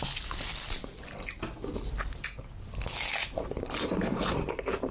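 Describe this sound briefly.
Close-up crunching and chewing of raw green succulent-like plant pieces: crisp bites and wet chewing clicks throughout.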